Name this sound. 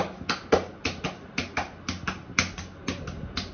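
dough patting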